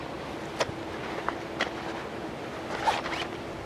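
Camping gear being handled and pulled out of a nylon bag: fabric rustling with a few light clicks and a short swish about three seconds in.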